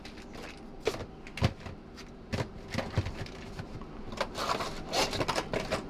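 Handling noise from boxed and packaged tools being moved about on the shelves: scattered knocks and clacks, growing into denser rattling and rustling in the last couple of seconds, over a faint steady hum.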